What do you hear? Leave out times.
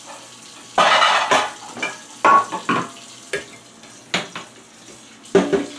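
Kitchen tap running into a stainless steel sink while dishes are washed, with repeated clatters and knocks of dishware and a pan against the sink.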